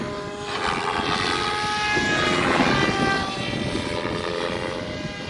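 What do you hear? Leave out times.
Electric Compass eXo RC helicopter flying at about 2350 rpm headspeed: a rotor and motor whine that swings up and down in pitch and grows louder several times as the helicopter manoeuvres and passes close. Wind noise runs underneath.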